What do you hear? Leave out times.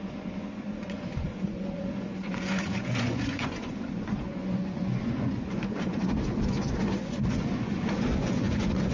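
Suzuki Jimny's 1.5-litre four-cylinder engine running at low speed, heard from inside the cab as the 4x4 drives slowly over a rough dirt track, with scattered knocks and rattles from the body and suspension.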